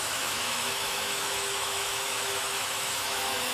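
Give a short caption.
Steady machine noise: a continuous hiss over a constant low hum, typical of automated industrial machinery running.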